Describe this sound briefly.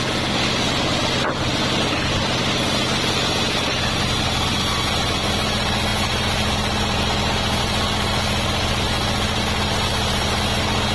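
Large band sawmill running with a steady drone while a durian wood plank is fed through the blade.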